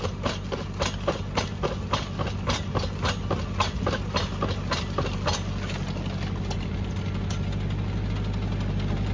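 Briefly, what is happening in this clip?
Tractor engine driving a PTO post-hole auger boring into rocky ground.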